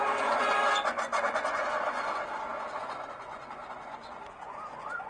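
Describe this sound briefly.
Siren-like wail.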